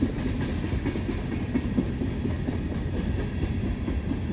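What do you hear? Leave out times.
Long train of empty coal hopper cars rolling past: a steady rumble of steel wheels on rail, with rapid clicking over the rail joints.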